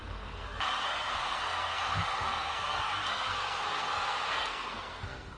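Handheld electric heat gun switched on about half a second in, blowing a steady rush of hot air with a faint high whine, then fading out near the end.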